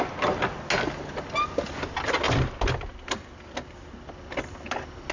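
A door's hinges squeak twice as it swings, with dull knocks about two and a half seconds in and scattered clicks of footsteps and handling.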